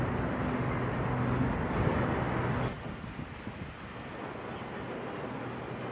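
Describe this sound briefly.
Wind on the microphone, high up in the open air.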